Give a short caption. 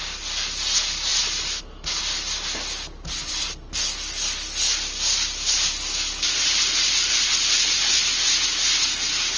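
Cloth polishing ball rubbed briskly over bare wood veneer, working a powder-and-shellac mixture into the pores before French polishing: a dry, hissing scrub.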